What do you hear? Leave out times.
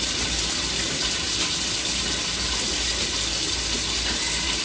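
A steady, even hiss.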